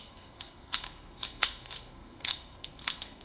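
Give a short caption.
Plastic 3x3 Rubik's cube turned rapidly by hand during a speedsolve: fast runs of clicking layer turns in bursts, broken by short pauses between groups of moves.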